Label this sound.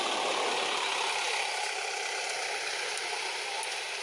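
vehicle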